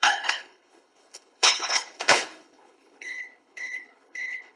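A microwave oven is loaded and shut with a few loud clunks, then four short keypad beeps as the heating time is entered. The oven starts running with a low hum near the end.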